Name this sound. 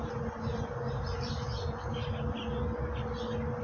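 insects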